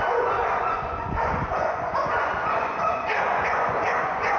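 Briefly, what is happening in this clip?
American Pit Bull Terriers barking over and over in quick runs of short, sharp barks, with higher yips mixed in.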